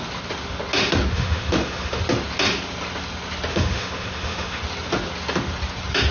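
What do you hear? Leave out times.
Metal hand tools clicking and knocking at irregular intervals under a car's dashboard while a bolt on the pedal-assembly struts is being undone. A few knocks stand out louder than the rest.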